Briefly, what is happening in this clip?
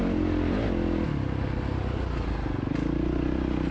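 Yamaha WR450F dirt bike's single-cylinder four-stroke engine running under way on a rocky trail.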